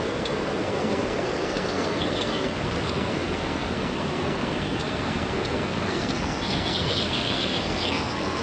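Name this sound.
bird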